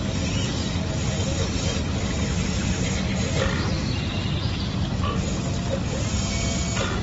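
Small electric winch motors of an RC crawler crane whining faintly and changing pitch as the cable-hung bucket is worked in sand, with a few light clicks over a steady low rumble.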